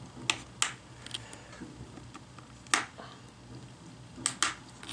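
Sharp plastic clicks as a hobby knife pries along the seam of an HP Chromebook 11 G5's screen assembly, the bezel's snap-fit clips giving way. About five separate clicks, spread over a few seconds.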